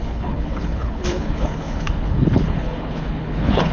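Steady low rumble and wind noise on a cruise ship's open deck at sea, with brief snatches of people's voices a few times.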